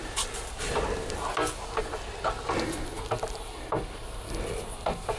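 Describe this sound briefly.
Irregular clicks, knocks and rubbing from a water tank being handled and gone over with disinfectant solution.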